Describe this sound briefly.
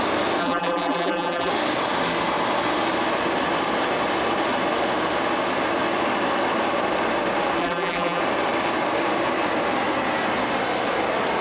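Homemade 1-inch gas forge burner burning steadily, its flame making a continuous rushing roar with no breaks.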